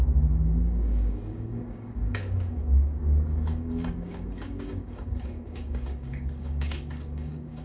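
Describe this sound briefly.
Tarot deck being shuffled by hand.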